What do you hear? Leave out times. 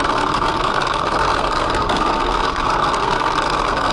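Marble- to ice-cube-sized hail and heavy rain drumming on a car's roof and windscreen, heard from inside the cabin as a dense, steady clatter of countless small impacts, over the car's road noise.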